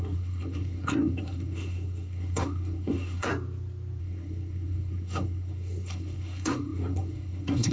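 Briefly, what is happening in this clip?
Irregular sharp clicks and knocks from the rotary control knobs of an Airtemp window air conditioner being turned and handled.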